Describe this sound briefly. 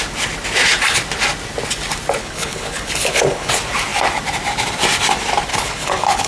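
Paper and card being handled: a planner's pages and card cover rustling, with light irregular taps and clicks as it is fitted into a fabric-covered cardboard cover.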